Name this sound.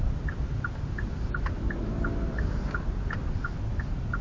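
turn signal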